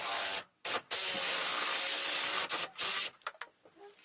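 Milwaukee M18 cordless reciprocating saw cutting into a freshly dug, wet sassafras root. The trigger is pulled in four bursts, the longest about a second and a half, with a very brief one near the start.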